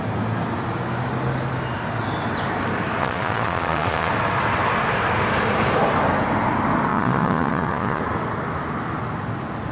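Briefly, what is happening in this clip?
Cars passing on a road, each one swelling and fading away.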